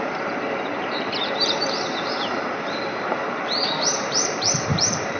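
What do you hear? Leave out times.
Small birds chirping in short repeated series over a steady outdoor noise.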